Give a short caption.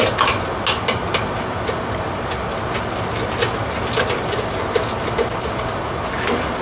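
Irregular small clicks and taps of plastic and rubber as spark plug wire boots and the distributor cap are handled by hand on a 2.8 L V6 with the engine off.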